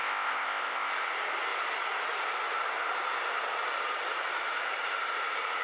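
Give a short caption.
Freight train wagons rolling past at speed: a loud, steady rush of wheel-on-rail noise, with faint high tones that waver in pitch above it.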